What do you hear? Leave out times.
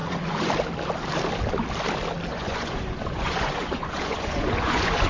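Shallow seawater lapping and sloshing around a camera held right at the surface, a continual fast, irregular splashing.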